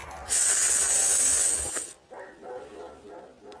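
A person taking a long slurping sip of a drink from a mug: a hissing rush that starts about half a second in and lasts about a second and a half, followed by faint small sounds.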